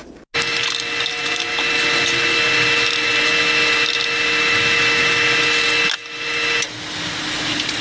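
Liquid poured in a steady stream from a glass bottle into a glass Pyrex dish holding plastic beetle traps, a continuous trickling hiss. It stops sharply with a click about five and a half seconds in, followed by light handling of the plastic traps.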